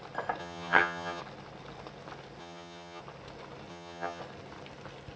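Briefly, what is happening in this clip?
A spoon knocking against a pan and a bowl while chopped mint is tipped into the pan: a quick run of about six knocks.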